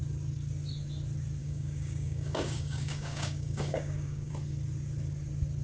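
A steady low hum with a few light knocks and taps scattered through it, from bread-making work over a gas flame.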